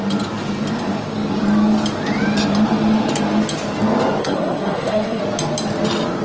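Wire whisk stirring a thick yogurt and boondi mixture in a glass bowl, its wires ticking and clinking against the glass at an uneven pace, over a steady low hum.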